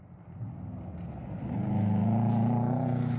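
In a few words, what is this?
rally car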